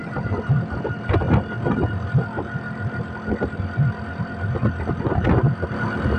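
Auto rickshaw riding along a road: its small engine runs steadily while the body gives off frequent irregular knocks and rattles.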